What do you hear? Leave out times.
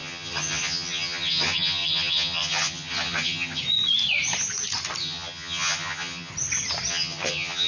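Small birds chirping in several runs of short, quick, falling notes, with scattered soft clicks and crackles from the sticky flesh of a ripe jackfruit being pulled apart by hand.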